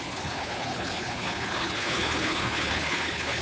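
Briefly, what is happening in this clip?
Loaded Nissan diesel dump truck's engine running steadily as the truck moves slowly past at close range.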